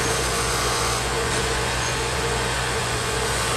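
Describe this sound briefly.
Bench grinder running with a Scotch-Brite wheel as a small brass part held in pliers is pressed against it, a scratchy rubbing hiss over a steady motor hum, taking out the scratches left by a wire wheel.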